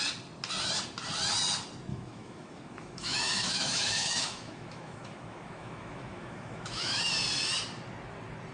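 LEGO Mindstorms robot motors whining as they drive its gear trains in short runs: three quick bursts, then two runs of about a second each. Each run starts with a rising whine over a gear rattle.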